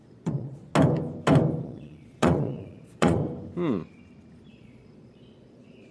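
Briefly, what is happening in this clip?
Hammer blows on the cast-iron governor housing of a Bovaird & Seyfang oilfield engine, tapping it loose.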